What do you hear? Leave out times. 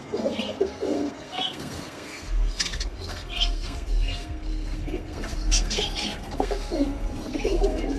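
A mixed chorus of caged birds: doves cooing under repeated short, high chirps from small birds.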